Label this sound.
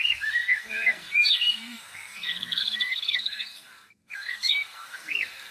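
birdsong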